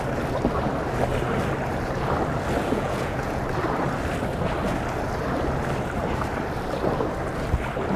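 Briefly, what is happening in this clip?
Paddle strokes and water splashing and sloshing around a Bonafide RS117 (Rise 117) fishing kayak as it is paddled along. Wind is buffeting the microphone, with a low steady hum underneath and a few small knocks.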